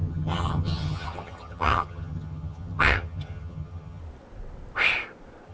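A man's sharp breaths as he lowers himself into icy lake water, four of them a second or two apart: the gasping of cold shock.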